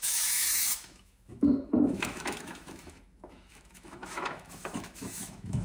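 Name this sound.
spray adhesive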